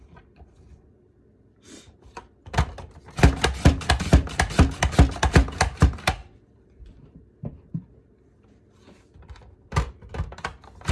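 Plastic push-down mandoline slicer cutting potatoes on its fry setting: as the plunger forces each potato through the blade grid there is a fast run of clacks and crunches for about three seconds, a few single knocks, then another fast run near the end.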